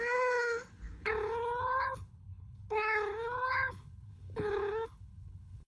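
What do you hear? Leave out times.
Domestic cat meowing: several long, loud meows in a row, each bending a little in pitch.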